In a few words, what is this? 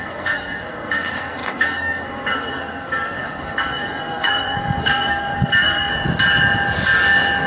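train bell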